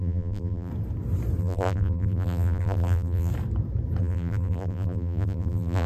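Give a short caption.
Intermittent crinkling and rustling of unboxing packaging, tissue paper and a cotton dust bag, as a leather handbag is lifted and handled, in scattered short bursts over a steady low hum.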